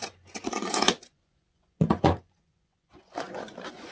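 Scissors cutting and scraping through the tape on a cardboard box, then two knocks from the box being handled about halfway through and rustling cardboard near the end, broken by two short gaps of dead silence.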